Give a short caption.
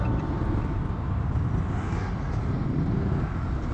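Steady low rumble of a moving vehicle on the road, with no distinct events.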